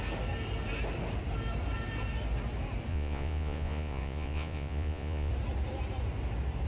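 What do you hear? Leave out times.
Dense motorbike and scooter traffic at a busy road junction: many small engines running together in a steady rumble.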